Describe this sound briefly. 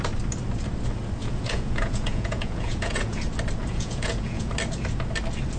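Irregular small clicks, taps and rattles of metal and plastic parts as a CPU heat sink is seated and its screws tightened inside an HP Z800 workstation case.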